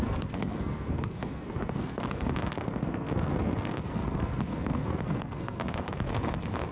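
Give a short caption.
A large aerial fireworks display: many shells bursting in quick succession, their booms running together into a continuous rumble, with sharp cracks and pops all the way through.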